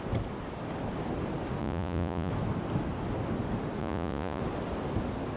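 Whitewater rapids rushing around an inflatable raft: a steady, loud wash of water noise.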